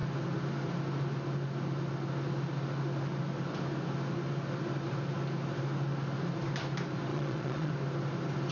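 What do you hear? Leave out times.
Steady electric buzz of a TIG welding arc on steel tube, with a few faint crackles.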